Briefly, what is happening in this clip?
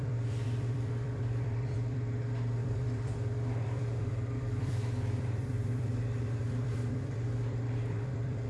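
A passenger lift car travelling down its shaft at running speed: a steady low hum and rumble of the moving car, with a few faint ticks.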